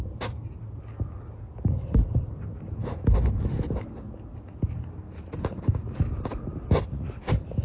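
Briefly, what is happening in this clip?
Irregular metal clicks and knocks, with some scraping, as a socket extension and spark plug socket are worked down into a spark plug hole and against the engine.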